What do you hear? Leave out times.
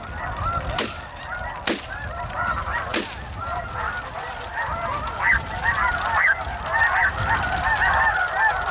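A dense chorus of snow geese calling, many overlapping short honks and yelps.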